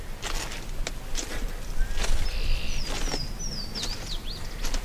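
A small songbird singing a run of short, high whistled notes that slide downward, starting about halfway through. Under it are irregular footsteps and a steady low rumble of wind on the microphone.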